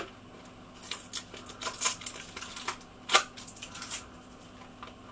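A small cardboard box being cut and prised open with a blade: irregular light clicks, taps and scrapes, the sharpest near the start and about three seconds in.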